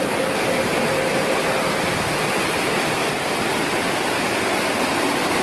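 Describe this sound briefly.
Small rock-work waterfall pouring in two streams onto rocks and into a shallow pool: a steady rush of falling, splashing water.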